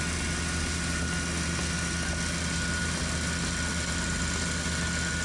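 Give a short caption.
The 2005 Scania P340 tanker's diesel engine running steadily to drive the Uraca high-pressure jetting pump, with a steady high whine over its drone and the hiss of the water jet from the jetting hose.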